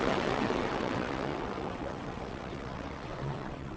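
Sea waves washing, with wind rushing over the microphone, easing off somewhat.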